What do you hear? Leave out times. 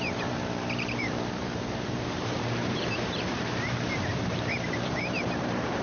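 Steady hiss with a low electrical hum from a security camera's audio recording, swelling and fading slowly, with faint, short high chirps scattered through it.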